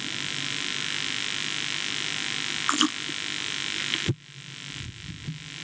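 Steady hiss with a low hum from the sound system and recording, cut off by a sharp click about three and a half seconds in, after which only a faint hum remains.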